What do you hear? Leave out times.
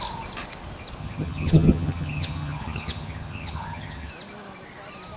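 Birds calling over and over with quick, short downward chirps, over a faint steady high insect buzz.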